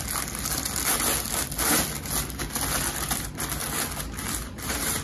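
Clear plastic packaging bag crinkling and crackling as it is handled and opened, with a louder run of crackles about one and a half seconds in.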